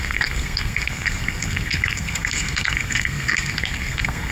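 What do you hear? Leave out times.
Several cats eating chunks of wet cat food in gravy from paper plates: faint, irregular wet smacking and chewing clicks.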